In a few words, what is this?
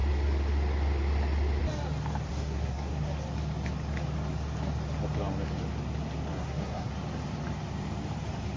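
mechanical hum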